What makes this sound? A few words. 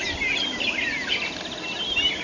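birds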